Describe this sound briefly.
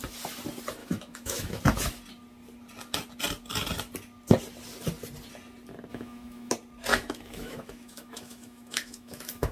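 A cardboard shipping box being opened.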